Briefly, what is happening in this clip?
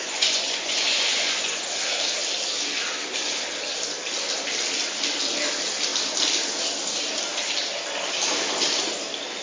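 Handheld shower sprayer running a steady spray of water through a person's hair over a salon wash basin, rinsing out shampoo, with water splashing into the bowl.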